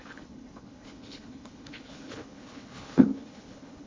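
A paperback picture book's page being turned by hand: soft paper rustling, with one short thump about three seconds in as the page is laid flat.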